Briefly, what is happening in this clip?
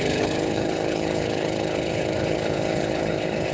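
Small 80cc bicycle engine running as the motorized bike is ridden.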